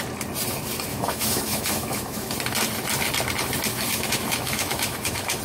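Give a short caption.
Pork sinigang broth simmering in a pot: faint, irregular bubbling and small pops.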